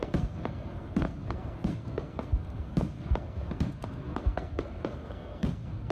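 Fireworks display: aerial shells bursting in quick succession, an uneven string of sharp bangs about three a second.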